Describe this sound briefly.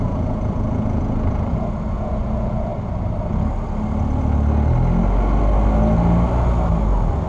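Car engine heard through a hood-mounted camera, pulling along at low speed.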